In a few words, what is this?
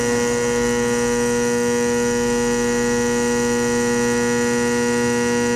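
bearing heater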